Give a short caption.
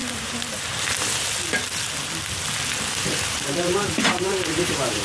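Sliced red onions sizzling in hot oil in a large wok, with a spatula stirring them and knocking and scraping against the pan in scattered sharp clicks.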